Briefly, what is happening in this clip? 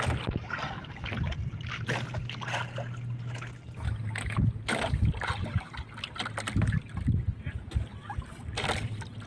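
Wet gill net being hauled hand over hand into a small boat: water dripping and splashing off the mesh, with irregular knocks and rustles as net and fish are piled into a plastic crate.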